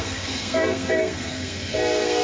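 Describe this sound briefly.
Freight diesel locomotive's air horn sounding several notes at once.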